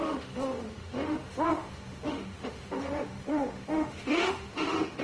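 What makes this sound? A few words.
puppy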